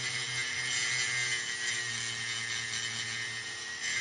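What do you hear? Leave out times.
Angle grinder starting up and grinding the fiberglass around a through-hull opening in a boat hull. Its motor whine sags and recovers as the disc is pressed in, dipping briefly several times.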